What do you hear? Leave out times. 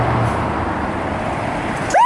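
Pierce Enforcer fire engine responding.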